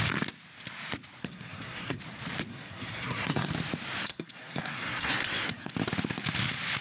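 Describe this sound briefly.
Black-powder muskets firing blank charges in ragged, uneven volleys: many sharp cracks at irregular intervals, some overlapping.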